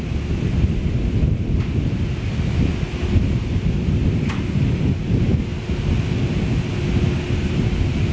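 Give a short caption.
Wind buffeting the camera microphone: a loud, continuous low rumble.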